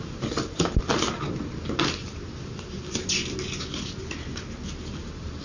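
Paper instruction leaflets being handled and folded, with light rustling and crinkling throughout. There is a single sharp thump about half a second in, and a small click near the end.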